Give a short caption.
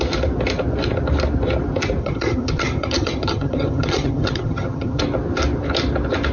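Socket ratchet clicking rapidly as bolts are run down into an aluminium transmission casing.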